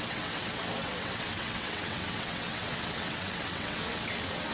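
Steady, even rushing hiss of factory background noise, with no distinct knocks or machine rhythm standing out.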